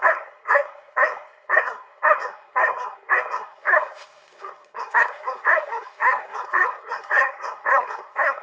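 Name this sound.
dog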